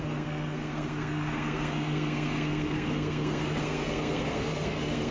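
Double-decker bus engine idling close by: a steady low hum, with a rush of noise growing louder about two seconds in.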